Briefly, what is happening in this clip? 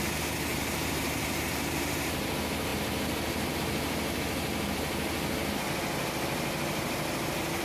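Band sawmill machinery running steadily, a loud continuous mechanical hum with a low drone.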